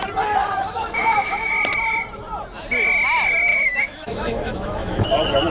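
A referee's whistle, blown in two long, steady blasts of about a second each, with a fainter third blast near the end, over sideline chatter.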